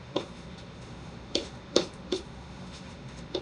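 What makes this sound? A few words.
glue applicator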